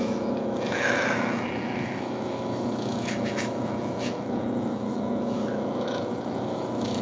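Low, steady background hum with a sharp click right at the start and a few faint ticks after it.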